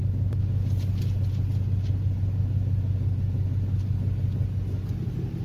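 Swapped GM V8 engine of a G-body El Camino idling with a steady deep rumble, heard from inside the cab, with a few faint clicks over it.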